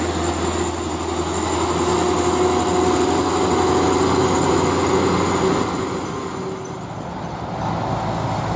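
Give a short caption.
Diesel engines of laden sand dump trucks pulling uphill as they pass close by one after another: a steady engine drone with tyre noise on the road.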